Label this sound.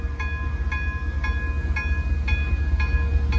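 locomotive bell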